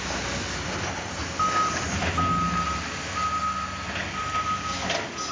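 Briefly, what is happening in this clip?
Heavy diesel construction machinery, a Cat wheel loader, running at work.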